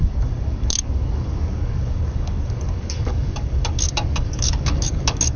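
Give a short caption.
Socket ratchet clicking as it turns the bolt of a car battery terminal clamp. A few separate clicks come first.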